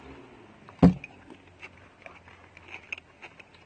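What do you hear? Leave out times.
Spoon and fork clinking and scraping against a soup bowl as meatballs are cut up in broth, a run of small irregular clicks.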